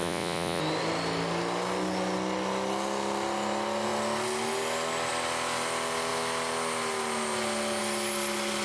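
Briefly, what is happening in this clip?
Diesel pickup trucks pulling a weighted sled at full throttle, loud and steady.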